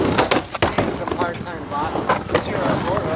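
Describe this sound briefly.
Skateboard riding a wooden backyard mini ramp: a continuous rolling rumble of the wheels on the ramp surface, broken by repeated sharp clacks and knocks of the board and trucks against the deck and coping.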